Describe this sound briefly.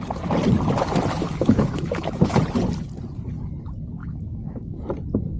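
A hooked bass splashing and thrashing at the surface beside a kayak as it is played in, with scattered knocks.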